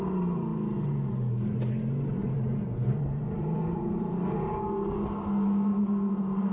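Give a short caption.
Electric go-kart motor whining as the kart drives, over a low rush of noise.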